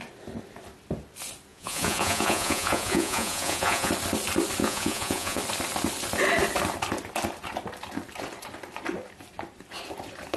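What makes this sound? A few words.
aerosol can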